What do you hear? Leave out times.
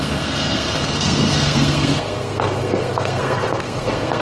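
A steady low hum under background noise.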